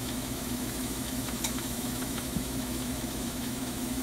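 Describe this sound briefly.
Shrimp and mushrooms sizzling in a frying pan.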